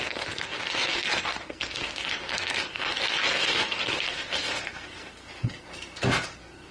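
Clear plastic bag crinkling and rustling as a plastic embroidery hoop and grid are slid back into it, loudest about three and a half seconds in. Near the end come a light knock and then a louder one, as the bagged hoop is set down on a table.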